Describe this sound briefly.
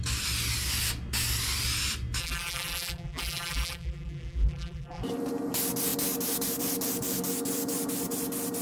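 Spray gun hissing in repeated short passes as amber toner is sprayed on.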